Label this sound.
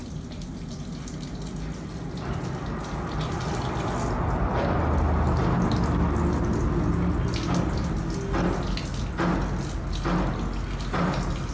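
water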